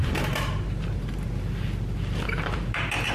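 Scattered light metal clicks and knocks as a steel motorcycle crash bar and its bolts are shifted by hand against the bike's frame to line up the mounting holes, over a steady low hum.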